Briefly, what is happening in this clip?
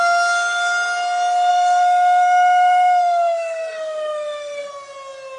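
Federal Signal 2001-130 single-tone civil defense siren sounding a test. It holds a steady wail at full pitch.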